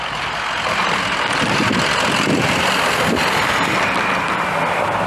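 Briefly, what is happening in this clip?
Distant Norfolk Southern diesel freight locomotives approaching with a steady low engine hum.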